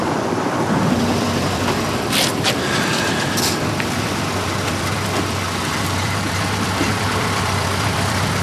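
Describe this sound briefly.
Street background noise with a car passing.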